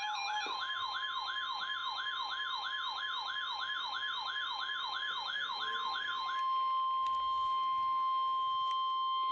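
Weather radios sounding their alert alarms for a flash flood warning. A warbling siren alarm sweeps up and down about three times a second and stops about six and a half seconds in. Under it, NOAA Weather Radio's steady single-pitch warning alarm tone carries on, and a beeping alarm cuts out about half a second in.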